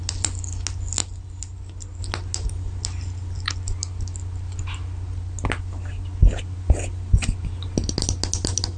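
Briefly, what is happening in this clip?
Fingernails tapping and scratching on a small hand-held object close to the microphone. It begins as scattered single clicks.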